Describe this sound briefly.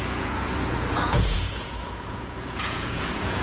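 Ice hockey being played on an indoor rink: skates scraping the ice and sticks and puck clacking.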